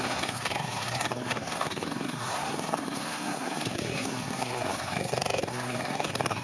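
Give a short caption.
Trials motorcycle's single-cylinder engine running with rapid throttle changes.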